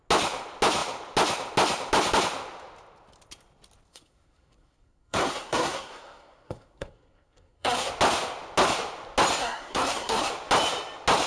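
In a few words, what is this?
pistol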